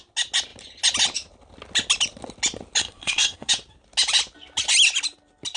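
Green-cheeked conure chicks giving short, repeated food-begging calls while being fed beak-to-beak by an adult conure.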